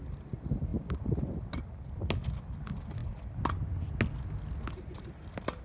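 Tennis ball being rallied against a practice wall: a series of sharp, irregularly spaced knocks as the racket strikes the ball, the ball hits the wall and bounces on the hard court.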